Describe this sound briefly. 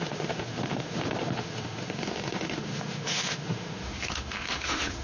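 Paper and plastic packaging rustling and crinkling in irregular bouts as items are handled and set into a cardboard mailer box filled with shredded kraft paper, with light taps and clicks among the rustles.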